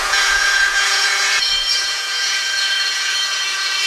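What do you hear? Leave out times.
A Dremel rotary tool with a carbide burr grinding into a cast aluminum oil pan, running at a steady high-speed whine while it cleans out the cracks before welding.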